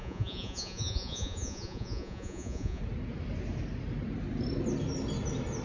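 Small birds chirping in quick, high calls, in a cluster about half a second in and again near the end, over a steady low outdoor rumble.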